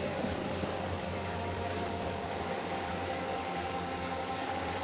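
Fast muddy floodwater rushing steadily past a half-submerged car: a continuous, even wash of water noise with a faint steady hum underneath.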